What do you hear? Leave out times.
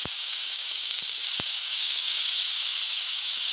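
Chopped ridge gourd and potato dropped into hot oil in a kadai.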